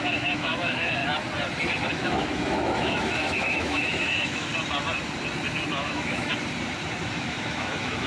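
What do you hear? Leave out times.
Large diesel engines of a Tata Hitachi EX1900 mining excavator and a CAT haul truck running steadily as the excavator works, a constant low engine hum with voices heard now and then.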